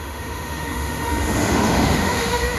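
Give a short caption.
South Western Railway Class 450 Desiro electric multiple unit approaching at speed and passing close by.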